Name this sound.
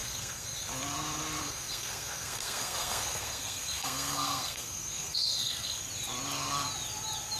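livestock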